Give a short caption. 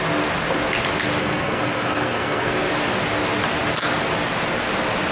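Soft clicks and taps of a kitchen knife cutting a block of butter in its paper wrapper on a wooden board, over a faint steady room hum.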